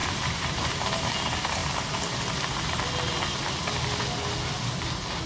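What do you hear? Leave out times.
A pumpkin puri deep-frying in hot oil in a steel kadai: the oil sizzles and bubbles steadily, with a few faint clicks.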